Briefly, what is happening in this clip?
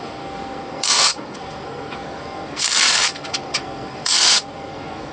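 Welder laying a series of short tack welds on old body sheet metal, with six crackling bursts.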